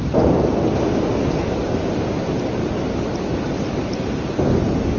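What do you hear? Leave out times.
Thunderstorm: heavy rain falling steadily.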